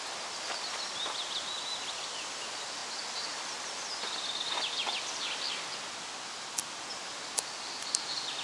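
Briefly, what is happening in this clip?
Forest ambience.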